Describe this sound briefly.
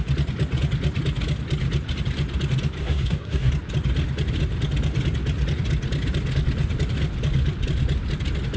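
A Ford Tri-Motor's three radial engines running at low power, a steady low drone.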